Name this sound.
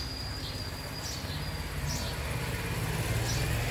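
birds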